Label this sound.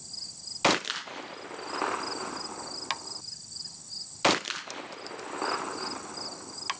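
suppressed gunshot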